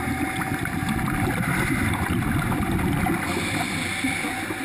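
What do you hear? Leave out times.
Underwater ambient noise picked up by a submerged camera.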